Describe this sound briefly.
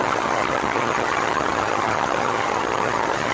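Stream flowing, a steady, even rush of water.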